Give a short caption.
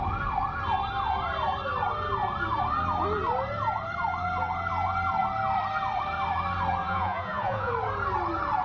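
Several fire-truck sirens sounding together.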